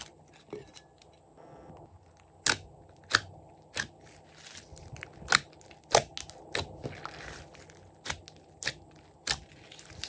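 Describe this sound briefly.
Glossy slime being stretched, squeezed and kneaded by hand, giving irregular sharp clicks and pops of trapped air with wet squelches.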